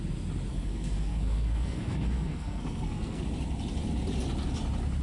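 A steady low rumble, swelling a little about a third of the way in.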